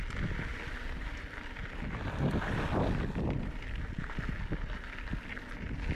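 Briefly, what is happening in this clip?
Wind buffeting the microphone while a Specialized Epic 8 Evo mountain bike rolls over a rough dirt singletrack, tyres grinding on the dirt, with occasional knocks as it goes over bumps.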